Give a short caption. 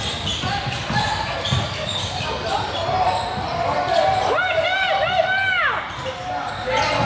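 A basketball dribbling on a hardwood gym floor, with the voices of players and onlookers echoing in the large hall.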